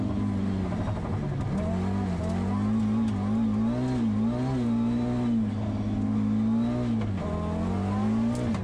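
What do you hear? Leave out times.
Audi Sport quattro S1 rally car's turbocharged five-cylinder engine, heard from inside the cockpit, revving up and dropping back through gear changes while driven hard on a loose dirt track.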